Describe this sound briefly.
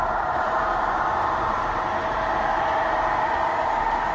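Model diesel locomotives running steadily past, an even engine-like running sound with no change in pace.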